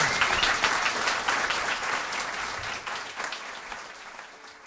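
Audience applauding with dense clapping that dies away over the last few seconds.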